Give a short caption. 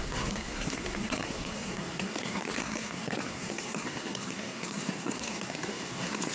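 Camping gear being packed by hand: nylon stuff sacks and bags rustling and crinkling as they are stuffed and cinched, with many irregular small clicks and scrapes.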